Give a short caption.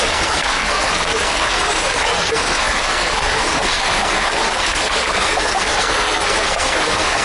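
Small stream of water flowing steadily, an even, unbroken sound of running water that sits mostly in the higher pitches.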